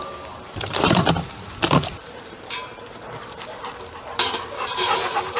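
Heavy thumps on a steel tray, three in the first two seconds, the first with a brief metallic ring. Near the end, about a second of metal clinking and scraping as steel skewers are hooked onto the rack of a tandoor.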